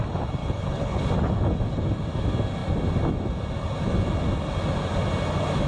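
Heavy rotator tow truck's diesel engine running steadily while its boom lifts an overturned trailer.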